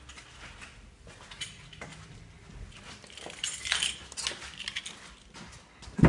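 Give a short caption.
Footsteps and handling noises.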